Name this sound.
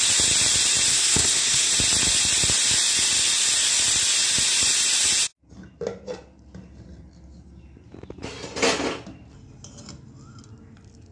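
pressure cooker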